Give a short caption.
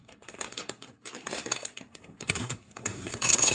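Tableware and packaging being handled: a couple of ringing clinks of dishes, another later and a sharp knock.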